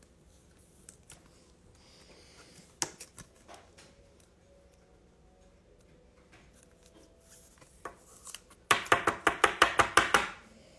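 A hard plastic trading-card holder being handled, with a few light clicks. Then comes a fast run of about a dozen sharp plastic taps lasting over a second, and one more tap just after.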